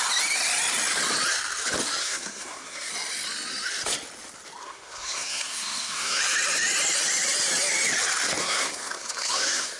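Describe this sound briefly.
Traxxas Summit RC truck's 2700KV brushless motor and geared drivetrain whining at high pitch. The whine rises and falls in pitch as the throttle is worked on and off over several runs.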